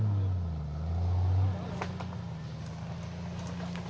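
Off-road vehicle engine working up a steep slope. Its revs fall back from a burst at the start and then hold loud and steady. About a second and a half in the note drops to a quieter steady run, with a few sharp knocks around two seconds in and again near the end.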